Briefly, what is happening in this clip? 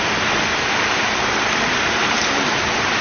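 Steady, even hiss of outdoor background noise.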